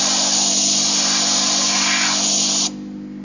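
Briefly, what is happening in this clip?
GAAHLERI Mobius airbrush spraying gloss black lacquer at 0.12 MPa.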